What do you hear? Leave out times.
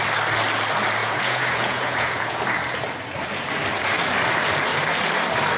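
Audience applauding steadily.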